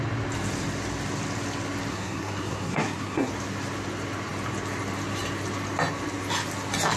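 Sliced onions and green chillies sizzling in hot oil in a kadai, after being tipped in at the start. A steel spoon knocks against the pan in several sharp clicks through the second half.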